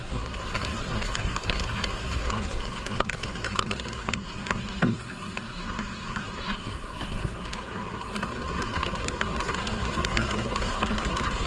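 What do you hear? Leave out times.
Heavy rain falling steadily, with many drops ticking close by over a low rumble.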